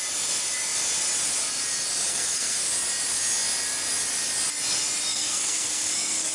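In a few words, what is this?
table saw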